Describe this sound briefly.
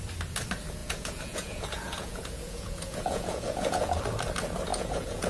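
Soaked water gel balls pattering into a gel blaster's plastic magazine as they are poured from a bottle.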